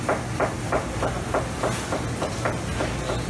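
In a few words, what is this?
knife chopping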